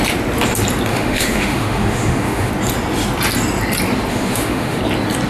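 Eating sounds of chicken biryani taken by hand: scattered small wet clicks and smacks of chewing, over a steady low hum.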